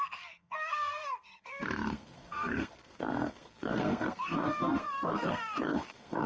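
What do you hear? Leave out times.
Baby macaque crying in distress.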